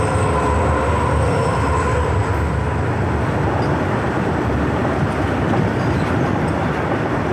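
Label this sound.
freight train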